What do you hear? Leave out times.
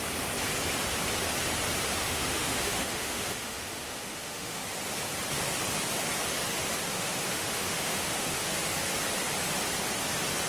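Steady rushing of water over the rocks of a shallow forest stream.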